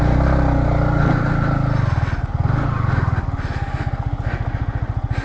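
Yamaha MT-15's single-cylinder motorcycle engine running, then settling to a steady idle about two seconds in.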